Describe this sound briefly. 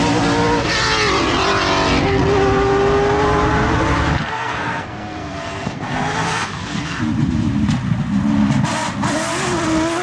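BMW V8 engine of a Peugeot 205 rally car at full throttle on a rally stage. It revs hard, with the pitch rising and dropping through gear changes.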